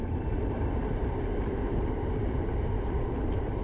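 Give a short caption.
Steady rumble of wind on a helmet-mounted action camera and the wheels of a Backfire Zealot electric skateboard rolling on a paved trail.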